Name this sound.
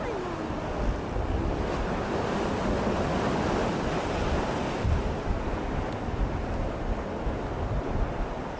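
ocean waves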